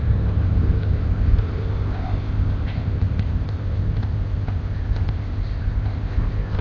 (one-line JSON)
{"title": "Shanghai Rd., Pingzhen Dist. - Basketball court", "date": "2017-08-04 16:22:00", "description": "Basketball court, Traffic sound", "latitude": "24.92", "longitude": "121.21", "altitude": "163", "timezone": "Asia/Taipei"}